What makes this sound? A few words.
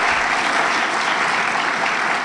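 applause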